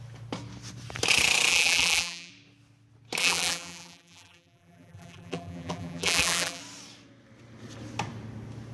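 Impact wrench hammering on a car's wheel lug bolts in three bursts: a long one of about a second, a short one, then one of about half a second. A steady low hum runs underneath.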